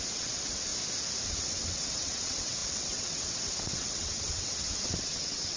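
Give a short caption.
Steady rushing of a waterfall, an even hiss strongest in the high range.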